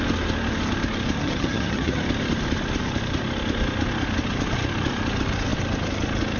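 KTM XC-W enduro dirt bike's engine running steadily as the bike is ridden along the trail.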